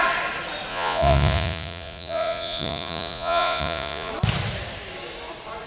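Voices calling out, echoing in a gymnasium, with two loud thumps of a dodgeball hitting the wooden gym floor, about a second in and again past the middle.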